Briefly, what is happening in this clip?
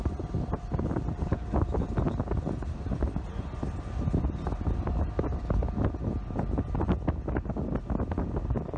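Passenger train running: a loud steady rumble with frequent clicks from the wheels and rails.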